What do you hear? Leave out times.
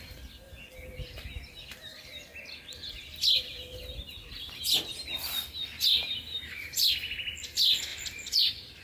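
Birds singing.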